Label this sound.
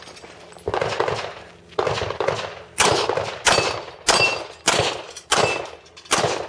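pistol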